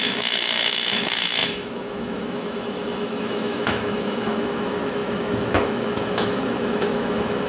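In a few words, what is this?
TIG welder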